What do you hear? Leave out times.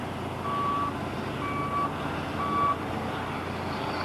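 Heavy construction machinery running steadily.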